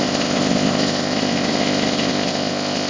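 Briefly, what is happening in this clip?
Gasoline RC model engine (20cc two-stroke) of a Seagull A6M Zero running at idle on the ground, propeller spinning.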